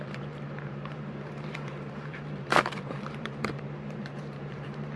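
Small cardboard toy box being opened by hand: scattered light crackles and rustles of card and plastic packing, with one louder rip near the middle, over a low steady hum.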